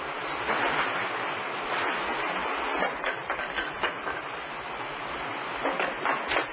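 W & H tilt tray sorter running: a steady mechanical rush of trays travelling round the carousel track, with a scatter of sharp clacks from about two and a half seconds in.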